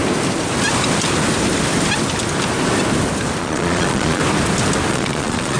Digulleville, France - Wind in a bush
Strong wind recorded inside a bush, Zoom H6